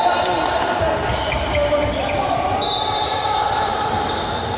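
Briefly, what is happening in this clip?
Indoor handball play in a large, echoing sports hall: the ball bouncing and slapping on the court floor while players call out and shout to each other.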